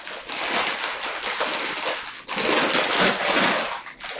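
Clear plastic packaging around baby clothes crinkling and rustling as it is handled, in uneven spells.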